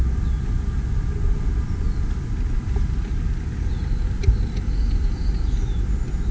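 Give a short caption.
A 1968 Triumph GT6's straight-six engine running steadily at idle, heard close up with the bonnet open as an even low rumble.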